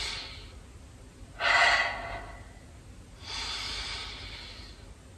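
A woman taking deep breaths through her nose as a breathing exercise. One breath fades out at the start, another comes about one and a half seconds in, and a longer, softer one starts about three seconds in.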